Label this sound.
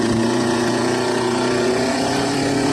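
fire pump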